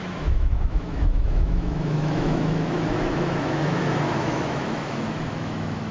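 A motor vehicle's engine running past: a deep rumble swells about half a second in, then a steady low engine drone with road noise holds through the rest.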